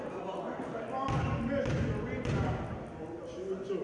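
Basketball bounced three times on a hardwood gym floor, about half a second apart, in a free-throw dribble routine. Voices chatter in the background.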